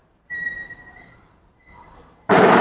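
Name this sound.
cornhole bag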